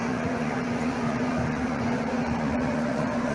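A steady, unbroken rushing noise with a constant low hum running through it.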